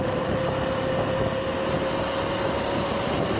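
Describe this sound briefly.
Motorbike engine running while riding, its pitch slowly rising and falling with the throttle, over a steady rush of wind.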